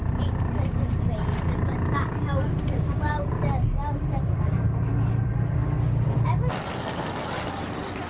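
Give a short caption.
Low, steady rumble of a bus's engine and road noise heard from inside the moving bus.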